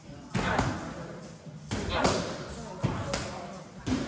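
Boxing gloves striking Muay Thai pads held by a trainer: sharp slapping impacts in quick pairs, about three pairs a second or so apart.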